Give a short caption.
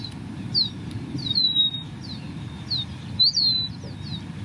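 Small birds chirping: a faint run of quick chirps.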